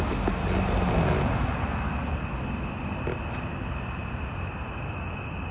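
Car engine idling close by: a steady low rumble under an even hiss, with a thin steady high-pitched tone above it.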